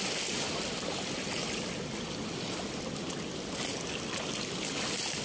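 Choppy, muddy water washing against a concrete bank in a steady rushing hiss, with a few short splashes as a wet cast net is gathered out of the water, the sharpest one near the end.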